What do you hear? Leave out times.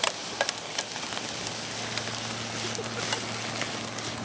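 Thermite burning inside a porcelain urinal, with a dense run of sharp cracks and pops as the hot charge breaks the porcelain apart and throws sparks.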